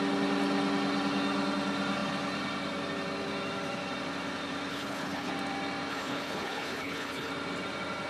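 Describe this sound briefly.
Tractor-powered hydraulic firewood processor running with a steady engine and pump hum.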